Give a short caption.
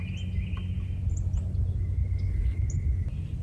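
Wild birds chirping and whistling, many short calls one after another, over a steady low hum of outdoor background noise. A couple of faint knocks come from the wooden easel being adjusted.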